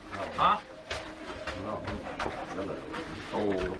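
Indistinct chatter of several people talking in a small, crowded room, with a few light clicks among the voices.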